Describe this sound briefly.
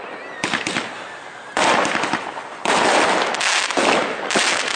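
Fireworks display.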